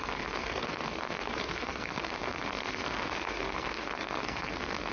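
Steady rain pattering close to the microphone, a continuous hiss dotted with many small drop ticks.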